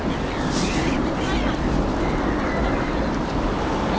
soundscape under railway bridge where Botic stream enters Vltava river